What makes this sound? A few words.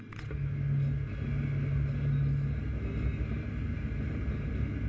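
boat engine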